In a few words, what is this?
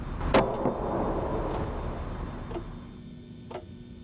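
clock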